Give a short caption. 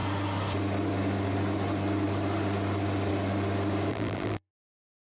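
CNC door-lock and hinge routing machine running with a steady motor hum.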